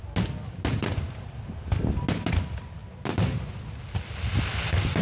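Aerial firework shells bursting in quick, irregular succession, about ten sharp bangs. Around three and a half seconds in comes a hissing crackle from glittering crackling stars.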